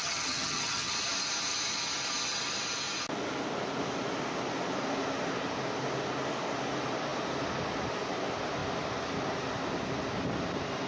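A steady hiss with faint tones cuts off suddenly about three and a half seconds in. After it comes the steady rushing and rolling of a passenger train's coaches passing on the track.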